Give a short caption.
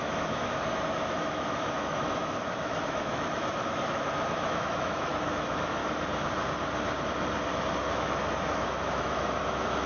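Diesel engine of a Class 43 HST power car running steadily as the train moves slowly through the station, its sound growing gradually louder.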